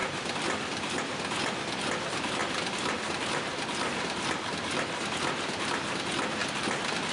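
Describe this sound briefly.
Automatic component-insertion machines on a circuit-board assembly line running: a dense, steady rattle of rapid clicks, like rain.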